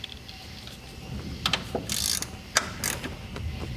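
Hand ratchet clicking in short, irregular strokes as it snugs down the alternator mounting bolts, with a longer run of clicks a little after two seconds in.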